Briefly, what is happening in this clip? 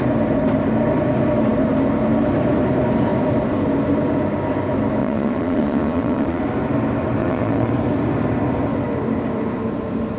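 Mercedes-Benz Citaro bus's OM 457 hLA diesel engine idling at a standstill with a steady hum.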